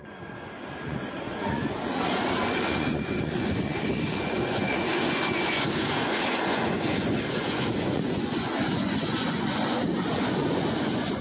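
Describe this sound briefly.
Jet engines of a twin-engine Airbus A320-family airliner on final approach, gear down.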